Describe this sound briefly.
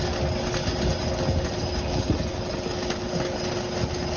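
Holland electric flash butt welding machine flashing a steel crane rail joint: a dense crackle of arcing over a steady electrical hum.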